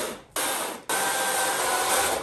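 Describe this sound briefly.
Carving chainsaw cutting into a wooden log, its motor pitch rising and falling as it cuts. The sound comes in a string of short stretches that stop and start abruptly.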